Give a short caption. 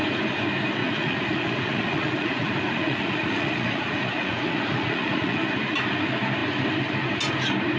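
A steady rushing noise from the stove as grated carrot and cashews fry in ghee in a steel kadai.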